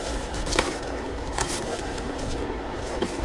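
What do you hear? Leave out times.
Hands opening and handling a sealed trading-card box: faint rustling and scraping of the wrapper and cardboard, with scattered light clicks, over a faint steady hum.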